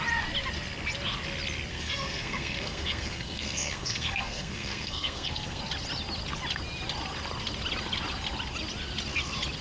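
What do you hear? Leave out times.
Many small birds chirping and calling, with a steady high tone running underneath.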